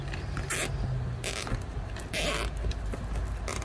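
A plastic zip tie being pulled through its ratchet lock in four short, scratchy pulls as it is fastened around a wire wreath frame.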